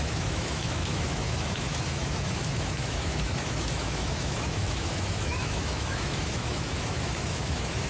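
Heavy rain falling steadily onto shallow floodwater covering a path: an even hiss of drops hitting the water surface.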